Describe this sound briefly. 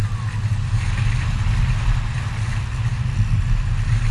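Steady low rumble of engine and road noise from inside the cabin of a moving car.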